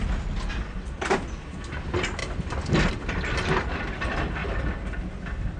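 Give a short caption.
Vintage electric tram running on its track.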